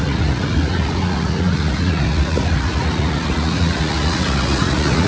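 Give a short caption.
City street traffic: the low, steady hum of car engines running.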